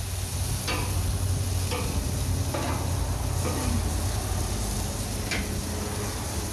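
Barbecue-sauced chicken wings sizzling on a gas grill's stainless grate over open flame. A steady low hum runs underneath, and there are a few light clicks.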